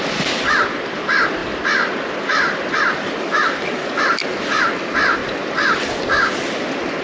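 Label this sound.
animal call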